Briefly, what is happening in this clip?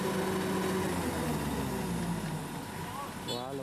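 Kubota DC-93 combine harvester's diesel engine running hard as the tracked machine works in deep mud.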